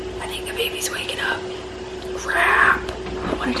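A woman whispering softly, over a steady low hum.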